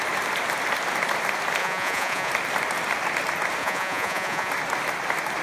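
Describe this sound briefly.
Large audience applauding, a steady even clapping that holds throughout.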